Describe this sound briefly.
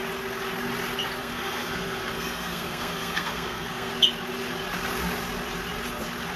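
Rotary floor buffer running steadily as it screens the old finish off a hardwood floor before recoating: a constant motor hum.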